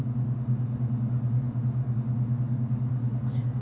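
Steady low hum of laboratory equipment running, with a faint brief sound near the end.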